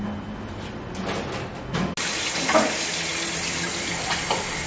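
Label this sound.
water tap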